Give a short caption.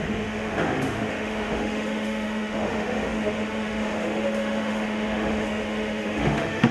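A steady low mechanical hum over a bed of background noise.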